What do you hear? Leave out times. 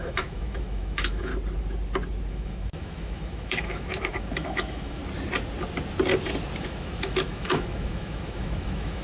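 Steel kickstart gears of a Demon X 170 pit bike engine clicking and clinking as they are slid by hand onto their shafts in the open engine casing: scattered light metallic clicks.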